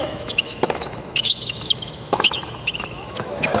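Hard-court tennis rally: sharp racket-on-ball strikes and ball bounces at irregular intervals, with squeaks of tennis shoes on the court. The crowd starts to swell near the end as the point is won.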